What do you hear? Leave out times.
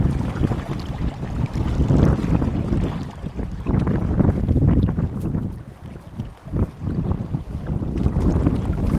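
Wind buffeting the camera microphone.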